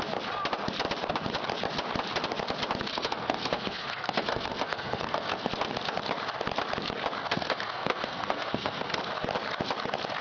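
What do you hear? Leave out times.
Strings of firecrackers going off in a continuous, rapid crackle of sharp bangs.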